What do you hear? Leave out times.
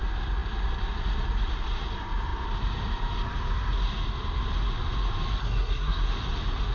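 Racing go-kart engine running under throttle, its pitch slowly rising and falling as the kart accelerates and brakes, with other karts running nearby. Heard from a helmet chin-mounted camera, with heavy wind rumble on the microphone.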